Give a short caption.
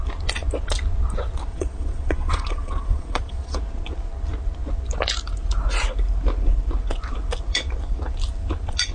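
Close-miked eating of a crisp, flaky baked pastry: repeated crackling bites and chewing crunches.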